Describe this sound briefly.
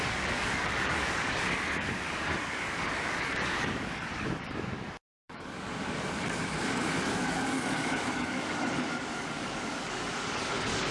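A Dutch yellow-and-blue double-deck electric passenger train running past.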